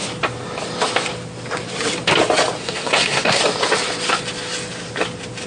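A letter-sized sheet of printed paper being folded in half by hand: rustling and crinkling as it is lifted and creased, busiest from about two to four seconds in.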